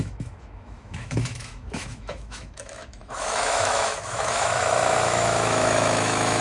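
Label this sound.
electric knife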